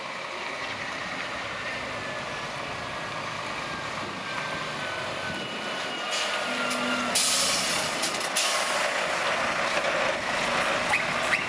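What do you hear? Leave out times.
Heavy lorries driving slowly past one after another, their diesel engines running.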